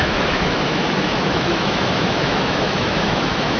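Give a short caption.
Steady rushing of falling water from a creek waterfall, an even hiss without breaks.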